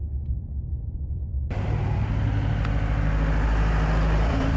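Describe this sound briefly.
Low, steady road rumble inside a moving pickup truck's cab.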